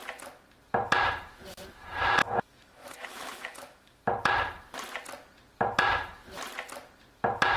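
A metal tin of hard-wax oil handled on a wooden tabletop: a series of about five knocks, each followed by a short scraping rush, coming roughly every second and a half.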